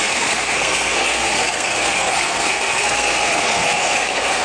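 A large stadium crowd cheering and applauding, a loud steady roar of many voices and clapping.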